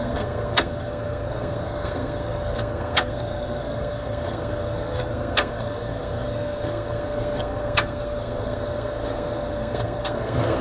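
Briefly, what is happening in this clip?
JY-2025 automatic lathe with cross-drilling spindle and dividing device running, a steady machine hum with a constant tone.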